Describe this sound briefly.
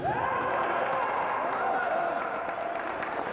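Futsal ball being kicked and bouncing on the hard court of an indoor sports hall, with echoing voices shouting.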